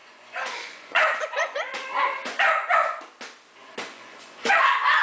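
Lhasa Apso barking repeatedly in short bursts, with a pause about three and a half seconds in.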